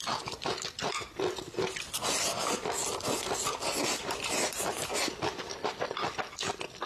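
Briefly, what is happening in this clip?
A person chewing and biting braised pork right at a clip-on microphone: a dense, irregular run of wet smacks and clicks from lips, teeth and meat.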